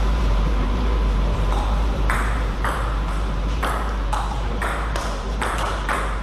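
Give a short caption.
Table tennis ball knocked back and forth between bats and table.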